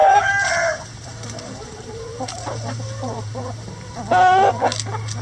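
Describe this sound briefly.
A flock of backyard hens clucking steadily while pecking at a hanging cabbage, with scattered sharp pecking taps.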